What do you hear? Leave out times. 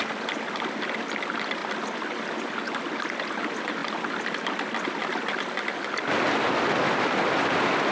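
Mountain stream running over rocks.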